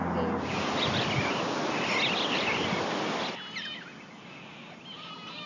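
Superb parrots giving short chirping calls over a steady background hiss; the hiss drops away suddenly about three seconds in, leaving fainter calls.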